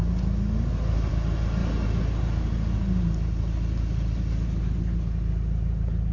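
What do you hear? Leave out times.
Off-road 4x4 engines running steadily as the vehicles crawl through a rutted mud-and-snow track, with a few brief revs rising and falling in pitch.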